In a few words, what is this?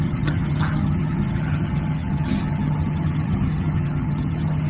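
vehicle engine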